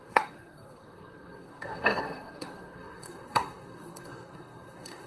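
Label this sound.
dishes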